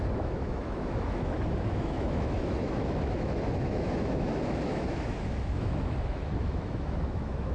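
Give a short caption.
Small Caribbean waves breaking and washing up the sand in a steady surf wash, with wind buffeting the microphone.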